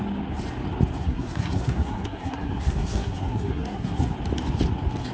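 Sheet of paper being folded and creased by hand on a tabletop: scattered soft rustles and light taps over a steady low background rumble.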